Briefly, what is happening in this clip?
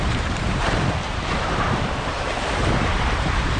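Sea waves washing and splashing over jetty rocks, with wind buffeting the microphone in a steady low rumble.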